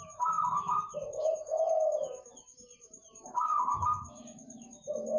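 Zebra dove (perkutut) cooing, three times: each phrase starts with a higher note and drops into lower rolling coos.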